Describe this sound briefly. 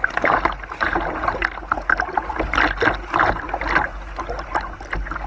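River water splashing and rushing against a plastic kayak's hull, heard close up from a camera on the bow, with many short irregular splashes over a steady low rumble.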